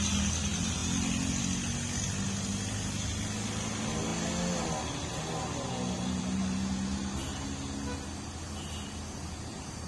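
Road traffic passing: several car, truck and motorcycle engines running together as a steady low hum. About four to six seconds in, one engine's pitch rises and falls a few times. The sound slowly fades toward the end.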